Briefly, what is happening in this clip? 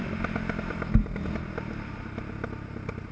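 Dirt bike engine heard from on board while riding a rough trail, revving up and dropping back several times as the throttle opens and closes, over steady wind and ground noise.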